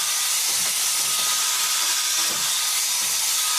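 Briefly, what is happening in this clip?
Angle grinder with a cut-off wheel cutting through the steel rear fender of a VW Beetle, its motor whine dipping and rising under load. It breaks off abruptly and restarts several times.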